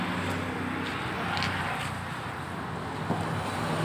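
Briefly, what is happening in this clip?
Steady hum of a motor vehicle's engine running.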